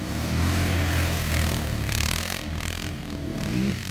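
Quad ATV engine running hard close by as the quad slides through mud, growing louder over the first second and then holding steady.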